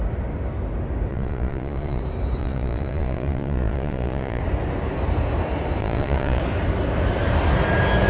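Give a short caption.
Airbus A330-200 jetliner on final approach, its jet engines' noise swelling as it comes close, with whining tones that slide down in pitch.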